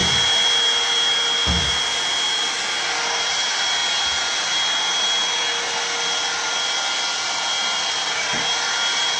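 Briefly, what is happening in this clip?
Hot-air brush (hair dryer brush) running steadily: a rush of blown air with a thin high whine and a lower hum, with a few soft knocks as it is handled.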